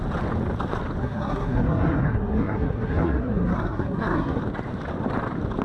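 Wind buffeting a helmet-mounted camera on a cantering horse: a steady low rumble with many short knocks from hoofbeats and jostling.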